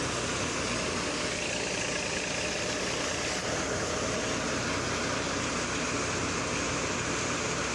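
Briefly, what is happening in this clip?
Tractor-driven threshing machine running steadily under load, threshing mustard, with the tractor's engine humming under the machine's noise.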